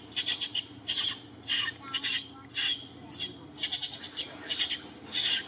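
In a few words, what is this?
monkey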